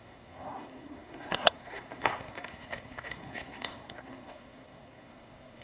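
Scissors snipping open a small plastic sauce packet, with the packet crinkling as it is handled: a string of short, sharp snips and crackles.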